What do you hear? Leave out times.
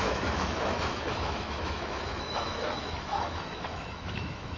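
Covered hopper cars of a freight train rolling past at close range, their steel wheels running loud and steady on the rails with a deep rumble.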